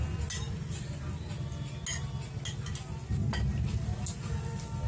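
An eating utensil clinking against a plate about five times during a meal, over a steady low rumble.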